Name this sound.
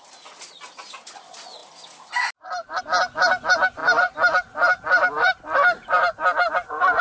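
rooster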